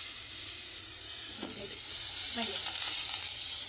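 Fresh curry leaves sizzling hard in hot oil and masala powders in a frying pan, a steady loud hiss with a few light taps of stirring.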